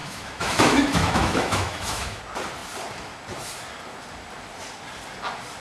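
Nippon Kempo sparring exchange: a rapid burst of blows landing on protective armour about half a second in, loudest at its start, followed by a few scattered thuds and footfalls on the mat.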